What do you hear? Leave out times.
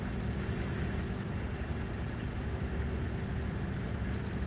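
Steady low hum of an idling vehicle engine, with a few faint light clicks scattered through it.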